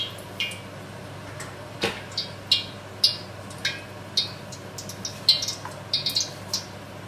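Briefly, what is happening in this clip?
Oil heating in a black steel wok over the burner, crackling and spitting in sharp short pops that come more and more often as it gets hotter, over a steady low hum.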